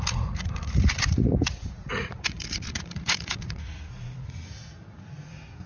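3x3 Rubik's cube being twisted by hand: quick, irregular plastic clicks and clacks of the layers turning, densest in the first two seconds and dying away after about three and a half seconds.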